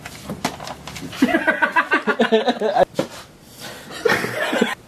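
People laughing in a small room, in a long burst of quick, pulsing laughter and then a shorter one. The sound cuts off suddenly near the end.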